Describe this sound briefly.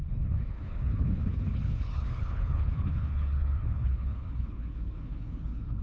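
Wind buffeting the microphone: a loud, steady low rumble with a hiss above it.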